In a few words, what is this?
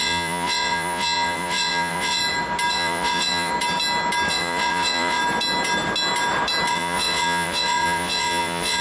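steam locomotive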